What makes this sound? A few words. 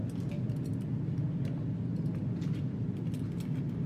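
metal clinking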